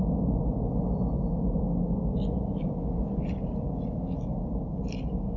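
A steady low rumbling drone, with a few faint scattered ticks above it.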